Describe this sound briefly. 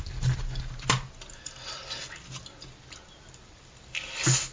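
Close-miked wet chewing of sauce-covered loaded fries.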